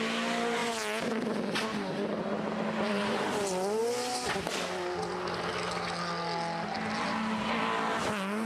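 Rally car engine heard out of sight, revving hard and repeatedly dropping and rising in pitch through gear changes and lifts, with a couple of sharp pops.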